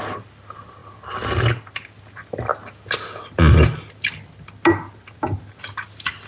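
Sips of a hot drink taken from a glass cup, with swallowing and small clicks of the glass against its saucer.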